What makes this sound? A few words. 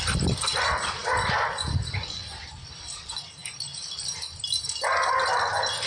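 dog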